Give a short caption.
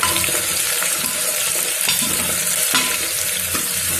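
Half-boiled chickpeas sizzling in hot mustard oil in a pressure cooker while being stirred with a ladle, which knocks against the pot a few times.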